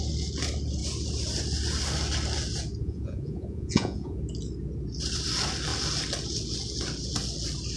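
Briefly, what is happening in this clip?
A utensil clinking against a ceramic bowl, a few sharp clinks, with rustling.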